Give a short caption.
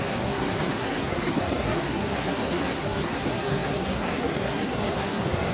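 Mountain stream rushing over rocks in a small cascade, a steady, even rush of water.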